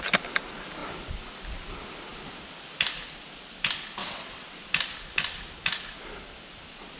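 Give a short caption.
Airsoft guns firing in woodland.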